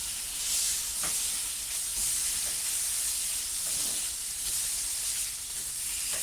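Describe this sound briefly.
Food sizzling in a frying pan, a steady hiss.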